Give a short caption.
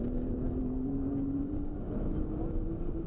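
Nissan Skyline GTS-t's turbocharged RB20 straight-six, heard from inside the cabin under hard acceleration.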